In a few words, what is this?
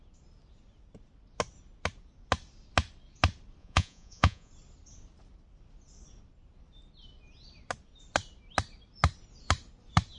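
machete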